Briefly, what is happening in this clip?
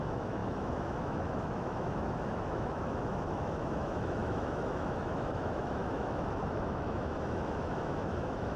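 Bow River's falls and rapids rushing: a loud, steady roar of water, even throughout, with most of its weight in the low and middle range.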